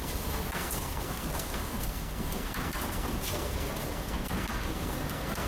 Düsseldorf, Heinrich Heine Allee, Kaufhof, door - düsseldorf, heinrich heine allee, kaufhof, door
the sounding entrance door of the old kaufhof building - some passengers and shoppers passing by
soundmap d - social ambiences and topographic field recordings